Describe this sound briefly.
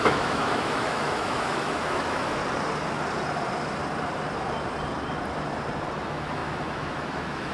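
Road traffic noise.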